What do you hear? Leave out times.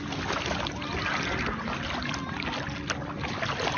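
Shallow seawater lapping and splashing softly around the legs of someone wading, with light handling knocks and a faint steady hum underneath.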